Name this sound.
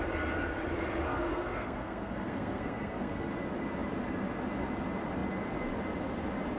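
jet engine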